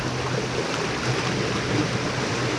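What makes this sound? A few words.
ocean waves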